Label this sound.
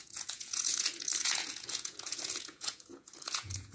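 candy wrapper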